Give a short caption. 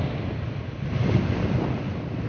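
Airflow buffeting a handheld camera's microphone during a tandem paraglider flight.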